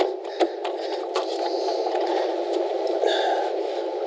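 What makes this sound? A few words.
fish handling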